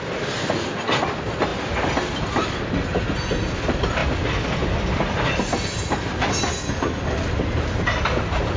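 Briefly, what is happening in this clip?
Freight train's tank cars rolling past on jointed rail: steel wheels clicking and rumbling on the track.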